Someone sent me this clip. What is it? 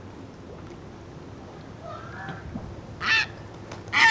Soundscapes > Nature
08-18-25 Focus was on a heron at its nest. The heron is a very shy bird and I wanted to record it, but guess what – it stayed quietly on the nest and only once flew off to defecate (or however that would be correctly put in English), and that was the only time it vocalized. I recorded that too...
Haapsalu, Heron, Promenaadi